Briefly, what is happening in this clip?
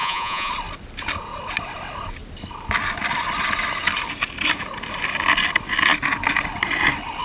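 Radio-controlled scale crawler truck wading through shallow water, its wheels churning and splashing steadily, with a few sharp knocks.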